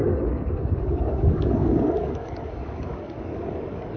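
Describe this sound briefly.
Steady outdoor traffic noise from a wide multi-lane road, with engines and tyres running continuously.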